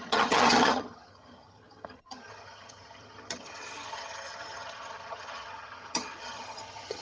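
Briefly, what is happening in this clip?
A steel spoon knocking and scraping against a pressure cooker and a kadhai as cooked rice is scooped into the pan.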